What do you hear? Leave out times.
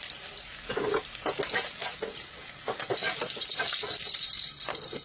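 Diced zucchini frying in oil with a faint sizzle, while a perforated skimmer clicks and scrapes against the pan as the pieces are scooped out.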